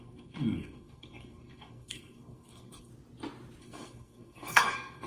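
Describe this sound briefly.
Eating at a plate.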